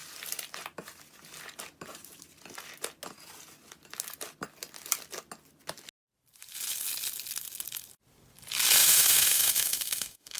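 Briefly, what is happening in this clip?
Hands pressing, squeezing and stretching slime: long runs of small crackling pops and clicks.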